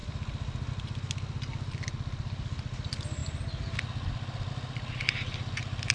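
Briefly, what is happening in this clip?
Tuxedo cat crunching dry kibble, heard as scattered crackly clicks over a steady low rumble.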